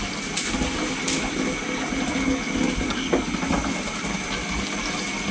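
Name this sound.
aquarium water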